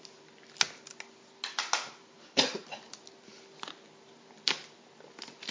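A man coughing several times in short bouts, a cough from being ill.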